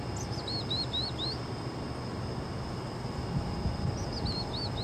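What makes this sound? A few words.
chickadee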